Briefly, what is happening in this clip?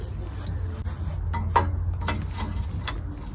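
Hand tools clicking and clinking: a socket and extension being snapped onto a long-handled ratchet and set on an exhaust bolt, a dozen or so irregular metal clicks over a low steady hum.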